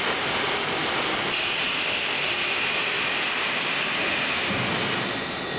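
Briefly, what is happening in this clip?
Loud steady hiss and whir of foam block mould machinery while the mould's box walls are raised.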